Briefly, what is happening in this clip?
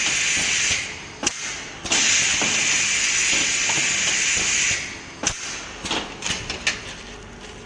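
Automatic PE stretch-film soap wrapping machine running.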